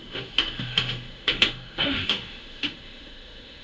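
Small hard parts being handled against the aluminium chassis rail of an RC tow truck: a run of irregular sharp clicks and knocks as a black drivetrain part is set in place on the rail.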